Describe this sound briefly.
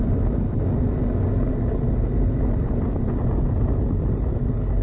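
BMW R1200GS Adventure's boxer-twin engine running steadily while riding on the road, mixed with steady wind noise on the microphone.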